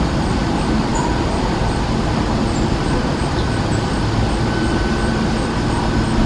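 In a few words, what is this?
ambient noise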